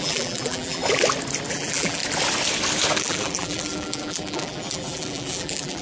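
Pond water splashing and dripping around a landing net dipped at the water's edge, with a run of irregular sharp splashes and clicks that fades out about four and a half seconds in.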